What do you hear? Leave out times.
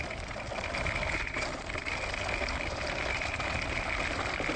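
Electric-assist off-road handcycle under way on a dirt trail.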